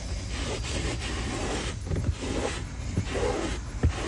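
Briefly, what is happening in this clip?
Scrubbing and rubbing on the car's surfaces during cleaning, with scattered knocks and clicks.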